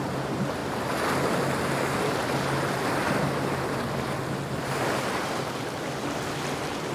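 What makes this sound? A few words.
wind and waves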